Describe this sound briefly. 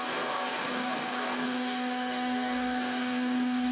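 Three-head CNC mortising machine running, its motors giving a steady, unbroken whine.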